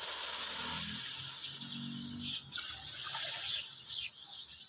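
Water poured into a pot of fried potatoes and masala in hot oil, hissing and sizzling as it hits; the loud rush fades after about a second to a quieter sizzle.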